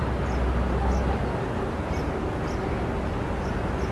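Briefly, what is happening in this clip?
Outdoor background noise.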